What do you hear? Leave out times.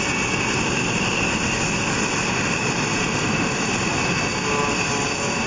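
Rockwell B-1B Lancer's four General Electric F101 turbofan engines running as the bomber rolls past at low speed.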